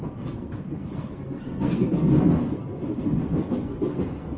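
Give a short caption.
JR East 701 series electric train (KuMoHa 701-30) running, heard from inside its leading car: a steady rumble of wheels on rail with scattered clicks over rail joints.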